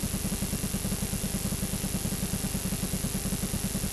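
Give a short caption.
Steady electrical buzz and hiss from a blank stretch of videotape playing back, with a low, fast-pulsing buzz, faint hum tones and a thin high whine.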